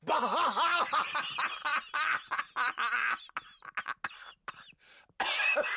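A person laughing hard in quick repeated bursts, breaking into ragged coughing laughter, with another burst near the end.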